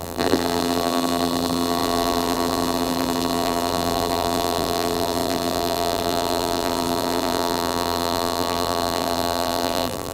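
Small electric air pump of an Omron Platinum X7 upper-arm blood pressure monitor inflating the cuff for a measurement. It makes a steady whine that starts suddenly about half a second in and cuts off near the end.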